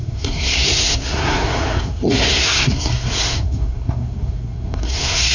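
Three soft hissing rushes of noise close to the microphone, each lasting about a second, with a few light clicks and a sharper knock about two seconds in.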